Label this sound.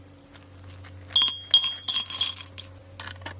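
metal pieces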